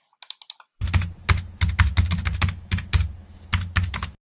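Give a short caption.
Computer keyboard typing: a few scattered keystrokes.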